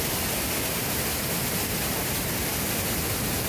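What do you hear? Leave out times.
Whitewater rushing through a narrow rock channel below a waterfall.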